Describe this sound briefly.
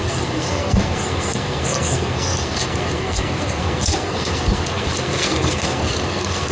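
Kitchen knife slicing the rind off a pineapple in strips: irregular faint scrapes and clicks, with a couple of sharper knocks of the blade on the cutting board.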